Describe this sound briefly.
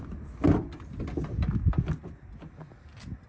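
Cab doors of a 2004 International DuraStar 4300 crew-cab truck.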